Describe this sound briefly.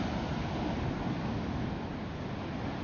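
Sea surf breaking and washing foam over a pebble beach.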